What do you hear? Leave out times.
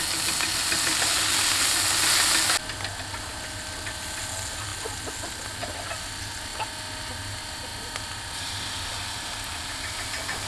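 Herb marinade and fish fat sizzling and hissing on hot coals under a spit-roasting salmon as it is basted. The sound comes in stretches that cut in and out sharply.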